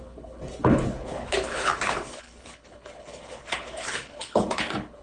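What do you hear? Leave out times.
Close, irregular eating noises: chewing, with crinkling and rustling of Hot Pocket paper crisping sleeves and a few sharp clicks scattered through.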